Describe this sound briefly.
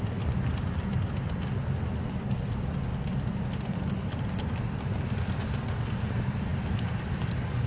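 Steady rain falling.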